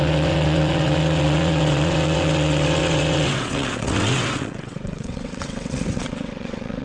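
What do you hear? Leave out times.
Chainsaw revving to full throttle and dropping back to idle several times.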